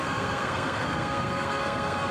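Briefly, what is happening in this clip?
Sur-Ron Light Bee X electric dirt bike's motor whining as it rides, over wind and tyre noise.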